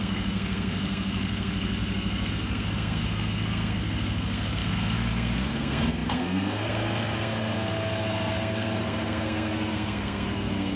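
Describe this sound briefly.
1981 Yamaha Seca 750 motorcycle's air-cooled inline-four engine idling steadily just after a cold start.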